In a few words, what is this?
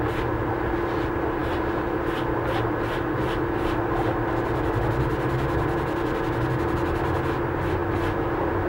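dauber scrubbing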